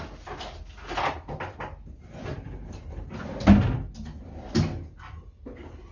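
TV-stand drawers and cabinet doors being opened, rummaged through and shut: a series of knocks and rattles, with a sharp thump about three and a half seconds in and another about a second later.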